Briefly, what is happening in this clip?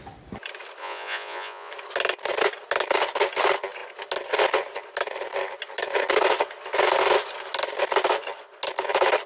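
Metal tools striking the copper windings and steel core of an electric motor's stator, knocking the copper out.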